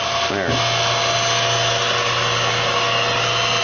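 CNC-converted mini mill running: the spindle and stepper drives hum steadily as a quarter-inch carbide end mill cuts a pocket in a wooden block. The low part of the hum shifts slightly higher less than a second in.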